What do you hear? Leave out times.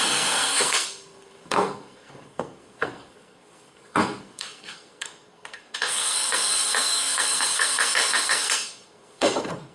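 Cordless drill driving the three bits of a Blum Ecodrill hinge-boring jig, running in bursts with a steady whine.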